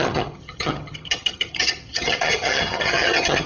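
Metal cookware and utensil clatter: a run of clinks, knocks and scrapes from a pot and a spoon as a pot of cooked white kidney beans is checked, busiest a little past the middle.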